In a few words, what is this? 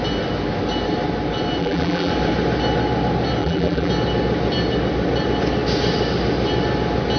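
diesel locomotive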